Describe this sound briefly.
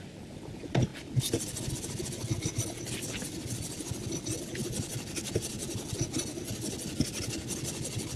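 Sharpening stone on a guided-rod knife sharpener (Hapstone R2) stroked back and forth along a steel knife edge: a steady, fast, fine scraping.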